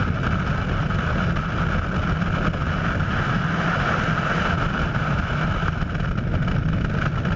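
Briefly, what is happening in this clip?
Freefall wind rushing past a skydiver's helmet camera microphone: a loud, steady roar with a constant whistle above it.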